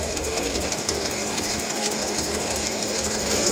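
Domestic electric sewing machine running at a steady speed, its needle stitching a long straight hem in an even, rapid rhythm over the hum of its motor.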